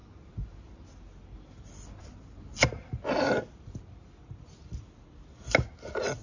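Chef's knife cutting peeled raw potatoes on a wooden cutting board: two sharp knocks of the blade meeting the board, about three seconds apart, each followed by a short rasp of the cut.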